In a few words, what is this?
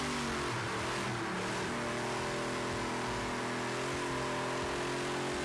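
car burnout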